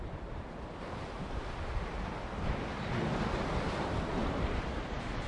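Sea waves washing and splashing against the rocks of a breakwater, with wind buffeting the microphone. The surf swells louder about halfway through.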